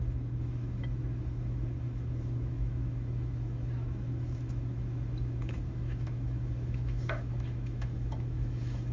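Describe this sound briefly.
A steady low hum runs throughout.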